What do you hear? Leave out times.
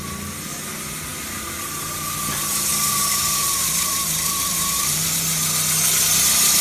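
Audi 100 C4's 2.0-litre AAD inline-four petrol engine idling steadily, heard up close in the open engine bay.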